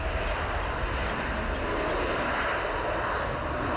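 Airbus A380 jet airliner taking off, its four turbofan engines at takeoff power making a loud, steady rushing noise as it climbs away.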